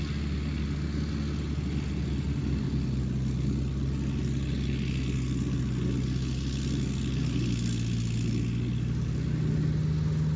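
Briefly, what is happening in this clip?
Diesel engine of a JCB 3DX backhoe loader running steadily while the backhoe digs mud.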